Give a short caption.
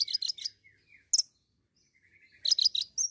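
Kolibri ninja (konin) sunbird singing vigorously: runs of rapid, sharp, high-pitched chirps and trills, broken by short pauses.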